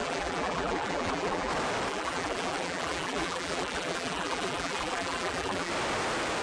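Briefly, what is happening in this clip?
Steady, loud rushing wind noise on the gliding FPV model plane's audio, with no motor running.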